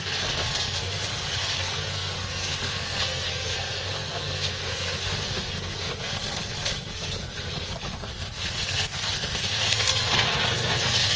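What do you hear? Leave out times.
Komatsu PC360LC hydraulic excavator's diesel engine running steadily under load, with irregular crunching and cracking of wooden framing and debris as the bucket breaks into the building.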